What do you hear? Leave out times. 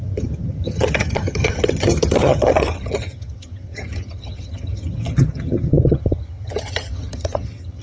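Golden retriever biting into and chewing a raw green bell pepper.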